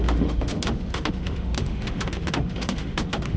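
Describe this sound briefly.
Heavy rain pelting a hard surface in a dense, unbroken patter of sharp drops, over a steady low rumble.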